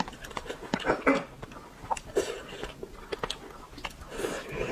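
Close-miked mouth sounds of eating braised fish: wet chewing, lip smacks and short clicks, with a few longer sucking or slurping noises.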